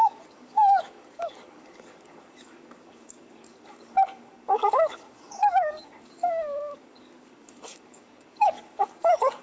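Cocker spaniel whining and yipping in short, high-pitched calls, several sliding down in pitch, coming in clusters while it digs at a log for a stick, with short clicks and rustles between the calls.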